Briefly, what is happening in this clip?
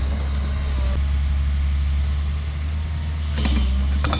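New Holland tracked excavator's diesel engine running steadily under hydraulic load, while its attachment breaks into stumps and roots with irregular cracking and crunching of wood.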